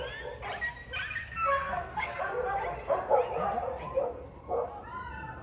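Dog barking, yipping and whining in quick, repeated calls, some rising and falling in pitch.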